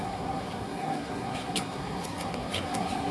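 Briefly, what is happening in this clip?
Fox squirrel gnawing and chewing on a green fruit: quick runs of small crisp clicks, several runs in a row.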